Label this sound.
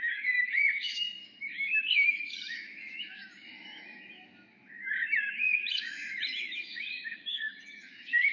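birds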